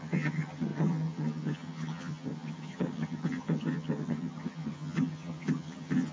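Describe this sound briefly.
Water lapping and splashing against a canoe's hull as it is paddled, heard close to the waterline, with irregular sharper splashes from paddle strokes.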